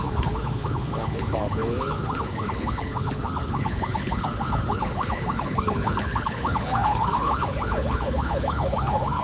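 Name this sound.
siren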